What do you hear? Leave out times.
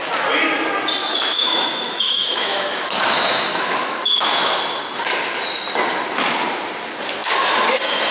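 Badminton rackets striking a shuttlecock in a doubles rally, sharp hits ringing in a large hall, with shoes squeaking on the court floor.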